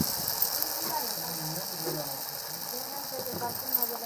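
Kuttu-batter pakoras deep-frying in hot oil in an aluminium kadai: steady sizzling with rapid crackling pops, and a few sharp clicks right at the start.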